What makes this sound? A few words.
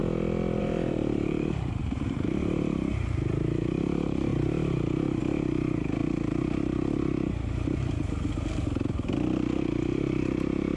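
dirt bike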